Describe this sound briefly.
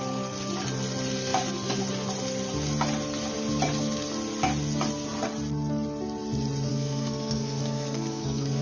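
Diced onions, cashews and almonds sizzling in hot oil in a steel pan as they are stirred.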